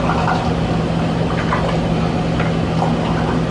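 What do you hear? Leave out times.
Hot water poured through a plastic funnel into a glass canning jar.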